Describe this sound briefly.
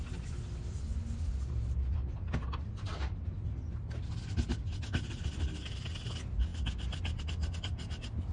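Stiff plastic-bristle brush scrubbing a degreaser-wet aluminium piston from a Toyota 2ZR-FXE engine, a continuous rapid rubbing.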